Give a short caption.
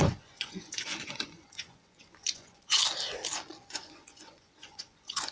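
Close-miked eating by hand: chewing, with crisp crunches as a fried papad wafer is bitten.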